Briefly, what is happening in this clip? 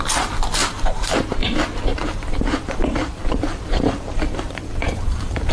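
Close-miked eating sounds: chocolate cookie pieces and cream cake being bitten and chewed, with many crisp crunches and wet mouth clicks throughout, over a low steady hum.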